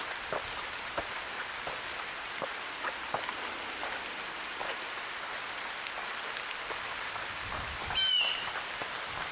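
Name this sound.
footsteps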